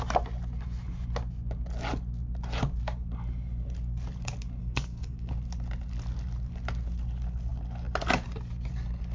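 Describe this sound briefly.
Trading card packaging being torn open and crinkled by hand: a run of irregular rips, crackles and sharp clicks, a few louder than the rest, over a steady low hum.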